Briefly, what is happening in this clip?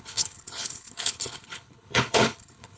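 Wooden coloured pencils clicking and clattering against each other and on the tabletop as they are handled, with a soft paper rustle between the clicks.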